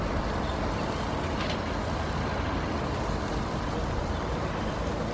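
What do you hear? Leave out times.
Steady outdoor rushing noise of wind and distant road traffic.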